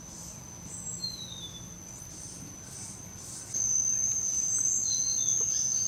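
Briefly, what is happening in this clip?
Forest ambience: a steady high-pitched insect drone with scattered bird chirps, and a few faint taps from hands working wet clay. The background shifts abruptly several times.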